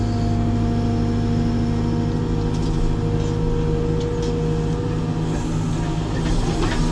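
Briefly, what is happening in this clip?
Caterpillar 432F2 backhoe loader's diesel engine running steadily under load, heard from inside the cab. A hydraulic whine comes and goes as the backhoe arm is worked.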